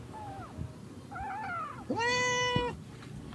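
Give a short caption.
A cat meowing.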